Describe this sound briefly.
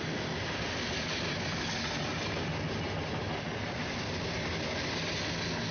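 Freight cars of a Norfolk Southern freight train rolling past at a steady speed: a continuous, loud noise of steel wheels running on the rails.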